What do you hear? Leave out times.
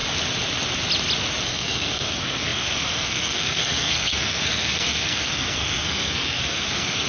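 A jet of water from a garden hose spraying onto soil and pineapple plants: a steady, rain-like hiss and patter. A few brief faint high ticks come through it now and then.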